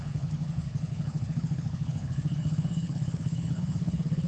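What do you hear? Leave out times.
A motor engine running steadily with a low, rapid, even pulse, like an idling motorbike.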